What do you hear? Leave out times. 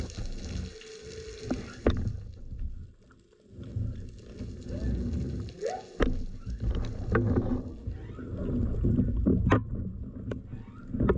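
Muffled underwater noise from a camera mounted on a speargun: a low rumble of water and movement.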